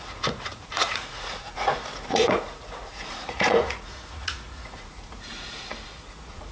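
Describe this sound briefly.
Irregular knocks and clatter of wooden bass body blanks and metal clamps being handled and set down on a workbench, as the body wings are fitted against a neck-through blank.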